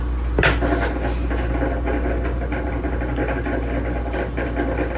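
Crumbled ground beef sprinkled by hand onto a plate of chips and shredded cheese, a light patter and rustle of small bits landing, with one sharp click about half a second in.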